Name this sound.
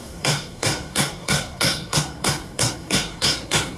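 hammer and anvil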